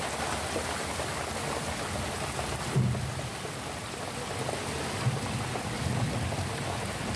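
Heavy rain falling steadily on the paddies and pond, an even hiss, with a brief low thump about two and a half seconds in and some low rumbling after it.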